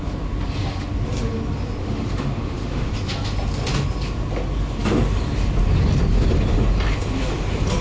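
Steady low rumble inside a Kawasaki-CRRC Sifang C151A metro carriage. About five seconds in, the carriage's sliding doors open with a sudden burst of noise, followed by a louder low rumble.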